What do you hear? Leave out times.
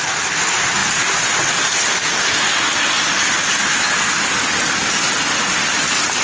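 Heavy rain pouring down, a steady hiss of water with no letup.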